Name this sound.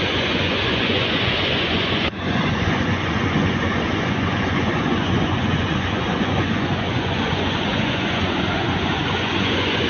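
rushing noise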